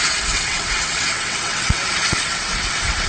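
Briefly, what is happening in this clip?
Steam hissing steadily from a standing Bulleid West Country class steam locomotive.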